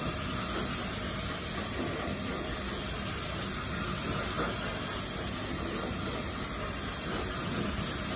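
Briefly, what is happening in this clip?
Anest Iwata spray gun with a 1.3 mm nozzle spraying car paint.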